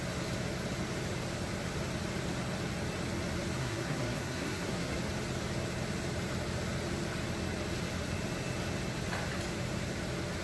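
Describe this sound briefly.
Steady hum of a running motor with a constant rushing noise, unchanging throughout.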